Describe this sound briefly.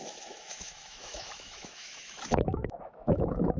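Water sloshing, splashing and gurgling up close as an RC crawler truck wades through a flooded culvert. A thin high whine over hiss comes first.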